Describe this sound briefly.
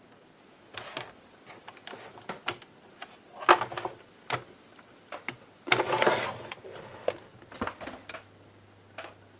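Scattered clicks and handling noises of vintage video equipment being switched on and operated.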